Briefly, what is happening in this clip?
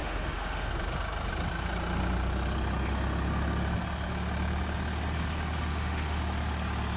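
Swaraj 744 FE tractor's three-cylinder diesel engine running steadily under load while pulling a seven-tine cultivator.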